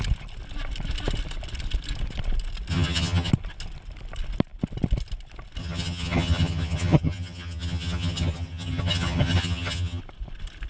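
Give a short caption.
Mountain bike riding fast down a dirt forest trail, heard through a bike-mounted GoPro: wind rumbling on the microphone, with continual knocks and rattles from the bike as it runs over bumps.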